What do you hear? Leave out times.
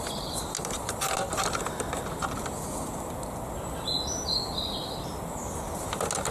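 Scattered light clicks and taps of a metal set square being handled against a hard plastic toy excavator arm.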